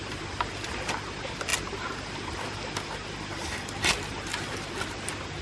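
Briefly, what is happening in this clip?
Thin bamboo strips rustling and crackling as hands twist and tuck them into the braided rim of a woven bamboo basket, with scattered sharp clicks.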